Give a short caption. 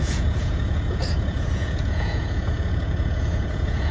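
Steady low rumble of a semi-truck's diesel engine idling, heard from inside the sleeper cab.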